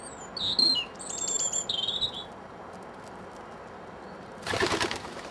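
A small garden bird gives a run of high chirps for about two seconds. Near the end a wood pigeon's wings clatter briefly as it takes off.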